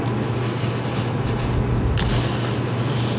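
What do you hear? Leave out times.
Tektronix Type 564 storage oscilloscope running with its cover off: a steady low hum under an even whirring rush.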